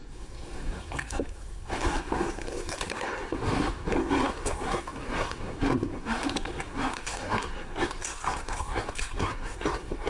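Chewing a mouthful of refrozen block ice coated in matcha powder, with dense, irregular crunching and crackling close to the microphone.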